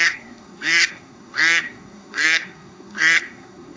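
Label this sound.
duck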